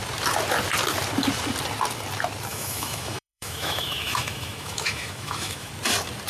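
Baby macaque chewing and handling food: faint, scattered soft clicks and smacks, with a brief cut-out of all sound about three and a half seconds in.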